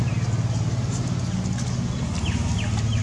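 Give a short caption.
Low, steady engine hum of a nearby motor vehicle, slowly fading away, with a few short, falling high-pitched chirps.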